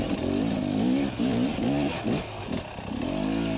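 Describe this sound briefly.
Husqvarna TX300 two-stroke dirt bike engine, its revs rising and falling again and again as it is ridden up a rocky trail, with the throttle opened and closed in short bursts.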